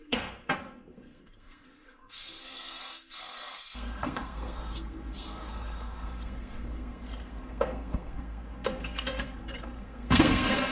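Metal knocks and scraping as a compressed coil spring is worked into a car's front lower control arm under jack pressure. About nine and a half seconds in comes one sudden, very loud bang: the spring compressor's saddle shears and the compressed spring bursts free.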